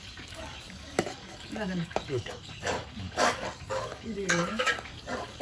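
A serving spoon stirring and scraping in a pot of rice as food is dished out, with short clicks and scrapes and voices in the background.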